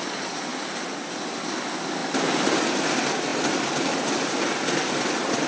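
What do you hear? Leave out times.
Homemade dog treadmill running with a dog trotting on it.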